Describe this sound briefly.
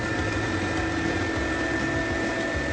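Electric upright carpet-cleaning machine running steadily as it is pushed over carpet: a constant motor drone with a steady high whine.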